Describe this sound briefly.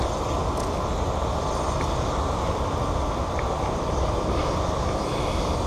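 Steady wind rumble buffeting the camera microphone, with a few faint ticks.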